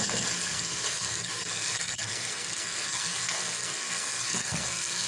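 Small diced onion sizzling in hot olive oil in the bottom of an open pressure cooker, freshly added to the pan.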